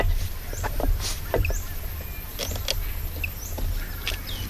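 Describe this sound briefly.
Light, irregular knocks and clicks of wooden raft poles being handled and shifted.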